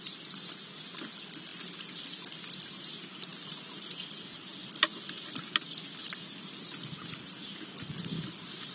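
Small garden fountain trickling steadily, with a few sharp clicks of birds pecking seed in a wooden feeding tray, the loudest about halfway through. Soft low knocks on the tray grow more frequent near the end.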